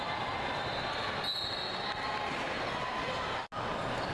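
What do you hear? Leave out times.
Basketball game on a hardwood court in a large hall: a ball bouncing on the floor over the steady din of the hall.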